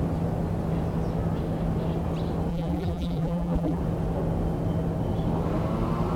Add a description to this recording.
Recorded from my room window. Living approx. 15 meters from railroad tracks, I get greeted everyday by subway trains and shinkansens. Recorded with Zoom H2n